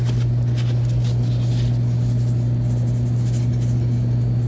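Light, irregular scratchy patter of salt shaken from a shaker onto raw chicken drumsticks, over a steady low hum.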